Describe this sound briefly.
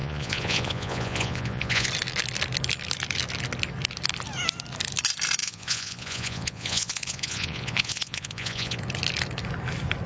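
Stray cats eating wet food and kibble from metal dishes.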